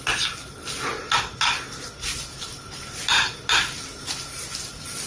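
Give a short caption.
Metal spoon stirring a thick tuna and sweet corn mix in a glass dish, with irregular clinks and scrapes of the spoon against the glass.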